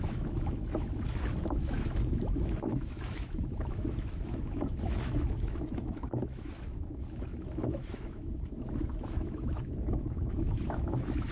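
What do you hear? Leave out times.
Choppy water lapping and slapping against a plastic fishing kayak's hull as it moves along, with many small irregular knocks and wind buffeting the microphone.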